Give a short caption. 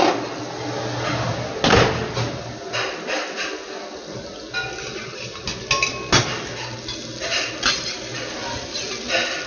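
A hot metal pan handled at a convection oven and set down on a steel counter.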